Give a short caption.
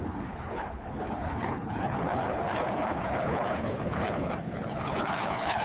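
CF-18 Hornet's twin General Electric F404 turbofans running loud through a flying display.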